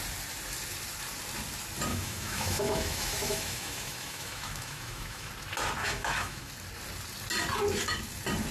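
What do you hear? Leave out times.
Chicken pieces with potato in spice masala sizzling in a stainless steel pan while a metal spoon stirs them, the spoon scraping and knocking against the pan at irregular moments.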